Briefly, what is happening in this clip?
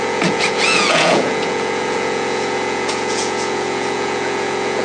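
A steady mechanical hum from a running machine. A few sharp knocks sound over it.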